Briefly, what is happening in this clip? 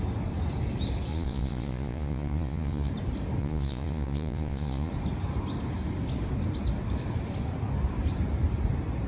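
Small birds chirping, many short high calls, over a steady low rushing outdoor noise.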